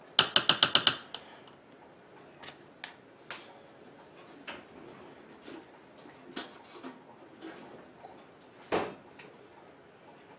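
A quick run of about eight sharp, ringing taps of a spatula knocked against the rim of an Instant Pot's stainless steel inner pot, about half a second in. Scattered light clicks follow, then one more clink of a metal spoon against the pot near the end.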